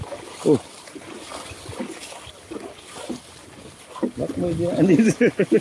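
People's voices in short bursts of talk or calling out, once briefly near the start and more densely near the end, over a quiet outdoor background.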